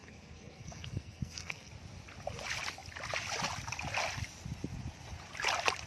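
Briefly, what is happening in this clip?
Bare feet wading in shallow muddy water among cut rice straw: irregular soft splashes and rustles.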